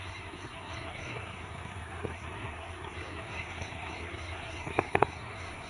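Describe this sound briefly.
Insects calling in steady, rapidly pulsed trains.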